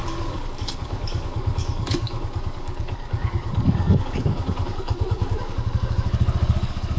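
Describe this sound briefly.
Motor vehicle engine running while driving, a steady drone with road noise.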